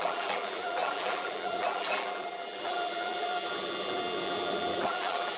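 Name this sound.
hammer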